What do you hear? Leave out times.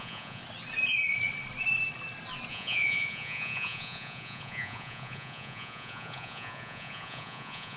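Water trickling and dripping steadily.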